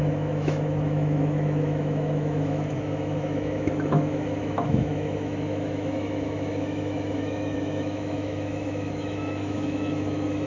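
Front-loading washing machine running a faulty spin cycle, its drum turning with sudsy water still inside, making a steady motor hum with two light knocks about four and five seconds in. The owner calls it a dodgy spin cycle.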